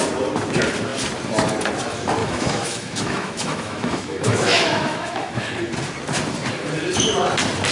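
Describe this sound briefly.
Two men grappling barehanded on floor mats: repeated thuds, stamps and scuffs of feet and bodies colliding, with voices in a large hall.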